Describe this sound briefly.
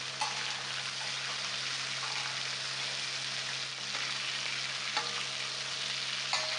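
Raw mutton pieces sizzling in hot oil on a flat iron tawa griddle.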